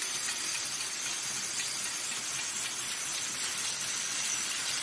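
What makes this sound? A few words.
cap making machine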